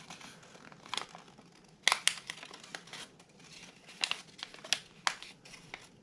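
Sheet of origami paper crinkling and crackling in short, scattered bursts as it is opened out and its crease reversed into a reverse fold. The loudest crackle comes about two seconds in.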